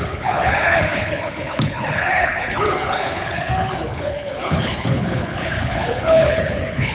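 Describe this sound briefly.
A basketball bouncing on a hardwood gym floor during a game, with the voices of players and spectators around it in the gym.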